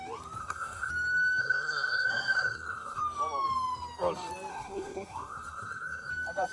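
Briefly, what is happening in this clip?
Police car siren in a slow wail: each cycle climbs quickly, holds high.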